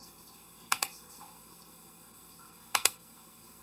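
Sharp clicks from a computer's keys or buttons being pressed: a quick pair about a second in and another pair about three seconds in, over a faint steady background.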